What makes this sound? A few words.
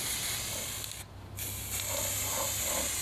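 spray can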